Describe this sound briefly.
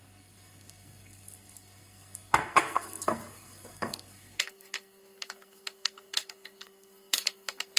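Hands kneading dough in a glass mixing bowl: irregular knocks and clinks against the glass.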